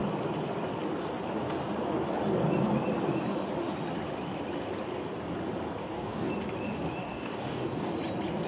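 Shallow stream running over its bed, a steady rush of water that swells a little about two and a half seconds in and again near the end.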